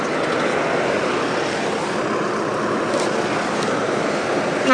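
Steady hiss of wind and harbour water. Near the end a large ship's horn starts abruptly with one deep, steady note and keeps sounding, louder than everything before it.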